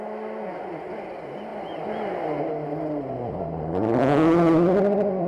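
Rally car engine approaching and passing close on a gravel forest stage, its revs rising and falling through gear changes and climbing hard as it gets louder. Two loud bursts of rushing noise come as it goes by.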